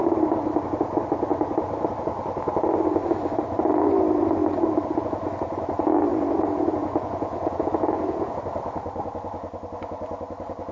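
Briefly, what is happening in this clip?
Off-road motorcycle engines running at low speed, the throttle opening and closing in repeated surges, with sharp knocks and clatter as the bike bounces over the rough trail.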